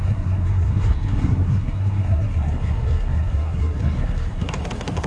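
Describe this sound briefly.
Low rumble of a pickup truck towing a boat on its trailer out of the water and up the ramp.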